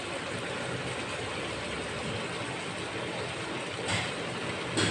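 Steady sizzling of potatoes and a freshly added onion, ginger, garlic and tomato paste frying in a pan, with two sharp knocks near the end as the steel cup of paste is emptied into it.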